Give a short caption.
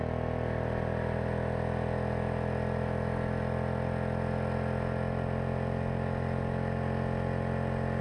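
Modified riding lawn mower's Briggs & Stratton engine running at full throttle at road speed.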